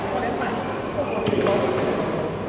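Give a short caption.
Badminton play on a sports-hall court: sharp racket-on-shuttlecock hits, footfalls and short shoe squeaks on the court floor, with voices in the background, echoing in the large hall.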